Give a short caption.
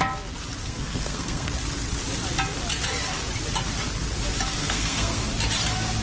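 Oyster omelette frying on a wide, flat pan: a steady sizzle, with two metal spatulas scraping and clacking on the pan as the egg and oysters are turned, and a few sharper clacks along the way.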